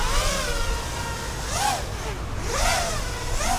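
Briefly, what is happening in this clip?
Quadcopter's DYS BE1806 brushless motors spinning tri-blade 5045 props on a 4S battery: a whine that rises and falls in pitch with the throttle. It comes in several short punches.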